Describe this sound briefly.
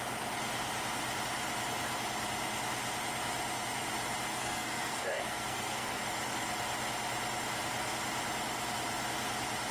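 Heavy diesel engine idling steadily.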